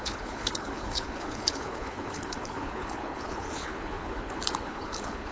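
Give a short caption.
Close-miked chewing and wet mouth smacking of rice and egg curry eaten by hand, with many short sharp clicks, over a steady background hiss.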